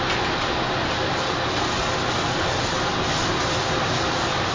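Paintbrush rubbing along the ceiling edge in short repeated strokes while cutting in paint, over a steady hiss.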